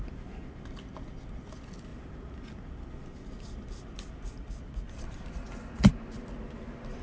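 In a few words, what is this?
card pack wrapper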